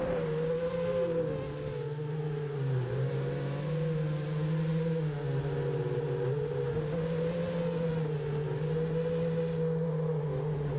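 FPV quadcopter's electric motors and propellers whining, the pitch wavering up and down with throttle over a rush of air. The whine drops away abruptly near the end.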